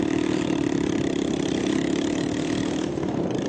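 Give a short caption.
Steady drone of a car's engine and tyres while driving along a street.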